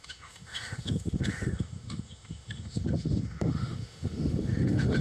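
Free-range poultry flock calling, with several short nasal honking calls. A loud low rumble builds about four and a half seconds in.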